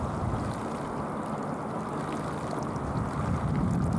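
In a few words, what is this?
wind and water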